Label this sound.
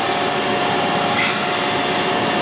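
cam grinder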